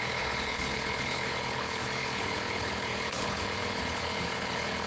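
A pneumatic nail gun fires once, about three seconds in, driving a nail into OSB roof sheathing, over a steady hiss.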